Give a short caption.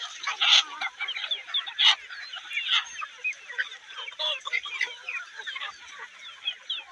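A flock of free-range chickens clucking and calling.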